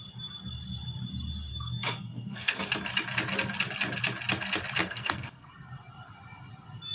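Domestic sewing machine stitching one short run of about three seconds, starting about two seconds in: a rapid, even ticking of needle strokes that stops suddenly. A single click comes just before it.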